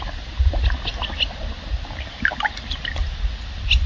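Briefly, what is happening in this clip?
Young Embden geese, about nine weeks old, giving a few soft calls.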